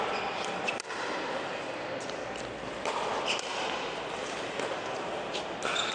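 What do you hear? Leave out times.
Pickleball rally: paddles striking the plastic ball in a string of sharp pops at irregular intervals, with hits from other courts and a busy hum of voices behind.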